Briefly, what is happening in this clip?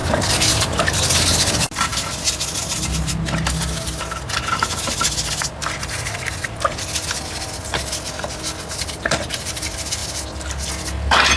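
Hands scrubbing wet metal machine parts with detergent powder: irregular rubbing and scraping.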